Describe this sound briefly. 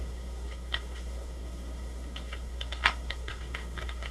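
Computer keyboard keystrokes typing a word.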